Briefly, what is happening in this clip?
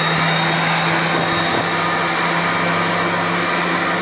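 Airbus A310's twin jet engines running at taxi power as it rolls past: a steady high whine over a loud rushing hum.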